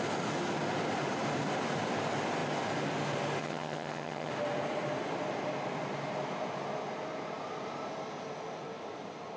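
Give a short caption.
An E6 series Shinkansen running through the station at speed.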